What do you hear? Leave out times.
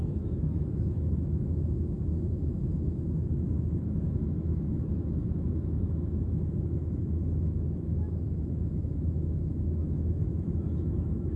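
Airliner cabin noise in flight: a steady low rumble of engines and airflow heard from inside the passenger cabin.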